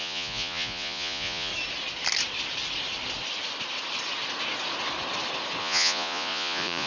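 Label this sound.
camera shutter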